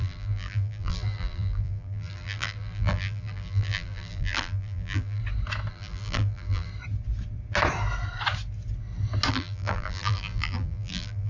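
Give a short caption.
Irregular small clicks, taps and scrapes of gloved hands turning a loose Torx screwdriver bit by hand in a laptop's screws and handling its plastic case and hard-drive parts. A steady low hum runs underneath.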